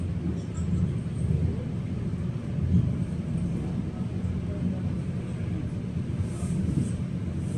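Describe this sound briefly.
Steady low rumble of a commuter electric train running, heard from inside the carriage.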